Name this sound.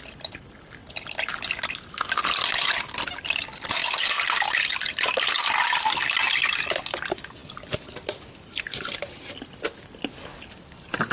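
pouring liquid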